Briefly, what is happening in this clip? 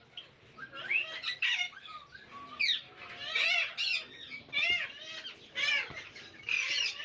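Indian ringneck parakeets squawking and chirping in rapid, repeated calls.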